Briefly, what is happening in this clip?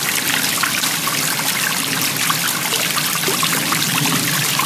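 Steady trickling of running water, with small scattered splashy ticks and no change in level.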